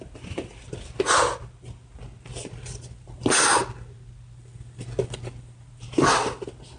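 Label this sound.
breathing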